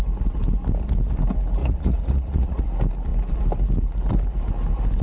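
Full-suspension mountain bike rolling down a rough dirt trail: a constant irregular clatter of knocks and rattles as the wheels hit bumps, over a steady low rumble.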